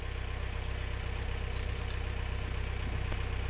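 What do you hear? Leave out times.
Narrowboat's engine running steadily as the boat cruises along the canal, heard from on board; the engine note shifts abruptly a few times.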